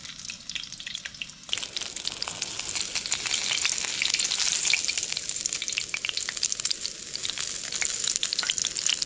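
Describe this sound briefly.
A crisp-coated chicken leg deep-frying in hot oil in a steel wok, the oil sizzling and crackling densely.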